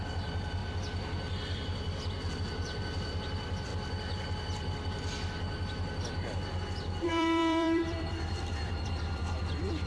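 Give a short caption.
Diesel locomotive's engine running with a steady, pulsing low rumble.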